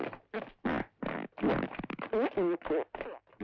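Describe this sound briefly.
A rapid string of comic fart noises, one after another with short breaks between them.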